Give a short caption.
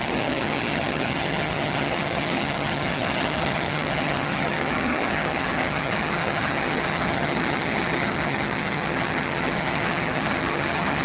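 A swollen, muddy river in flood after heavy rain.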